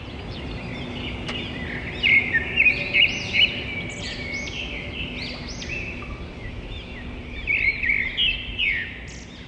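Songbirds chirping and singing, a run of quick, high, repeated notes over faint outdoor background noise, loudest about one and a half to two and a half seconds in and again around seven and a half seconds in.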